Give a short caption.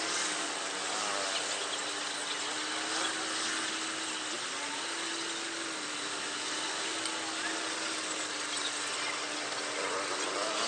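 Roadside traffic ambience.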